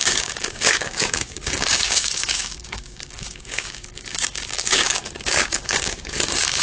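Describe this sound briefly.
Foil Donruss Optic basketball card packs being torn open and their wrappers crinkled, with the cards handled in between.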